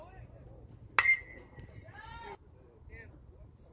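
A metal baseball bat hitting a pitched ball: one sharp ping that rings on for about a second. A spectator's shout rises over the end of the ring.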